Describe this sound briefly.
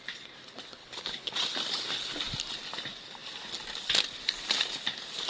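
Footsteps crunching through dry grass, leaf litter and twigs.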